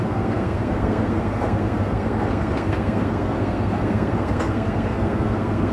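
Steady low machine drone, like a diesel engine running, with a couple of faint metallic clinks about two and a half and four and a half seconds in.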